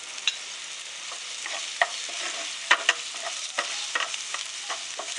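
Chopped onion, garlic and green chillies sizzling in oil in a frying pan, stirred with a wooden spatula that knocks and scrapes against the pan at irregular moments, loudest about two and three seconds in.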